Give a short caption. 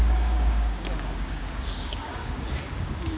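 Outdoor street ambience.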